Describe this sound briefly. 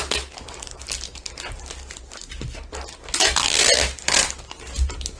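Clear packing tape ripped off a hand-held roll in several loud rasping pulls, with the rustle and rub of tape being smoothed onto a cardboard box between them.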